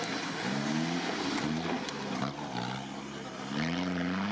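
Toyota Land Cruiser 70-series 4x4's engine revving hard under load as it drives through mud. The engine note climbs about a second in, dips, then rises again and is held high near the end, with a few sharp knocks midway.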